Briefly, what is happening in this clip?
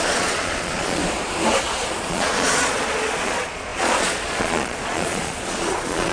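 Garden hose nozzle on its flat, higher-pressure spray setting, hissing and splattering as it washes water over a car's body panels to rinse off road salt.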